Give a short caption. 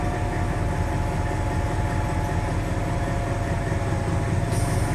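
Hastings DEMU's English Electric diesel engine running steadily under power, heard from the cab.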